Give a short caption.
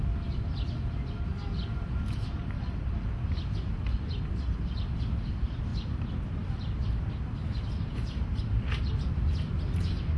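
Outdoor park ambience: small birds chirping over and over, many short high chirps, over a steady low rumble.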